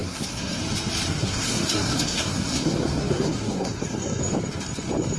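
New Holland 3550 AL combine harvester running while threshing sunflowers, its engine and machinery making a steady, dense noise. A thin high whine comes in about two-thirds of the way through.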